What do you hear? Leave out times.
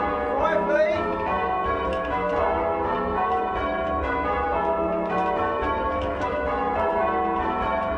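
A 16 cwt ring of six church bells, tenor in E, rung full-circle by hand in rounds and call changes: an even, continuous sequence of bell strikes with their tones ringing on under each other. The tenor is heinously oddstruck, so its strokes fall unevenly.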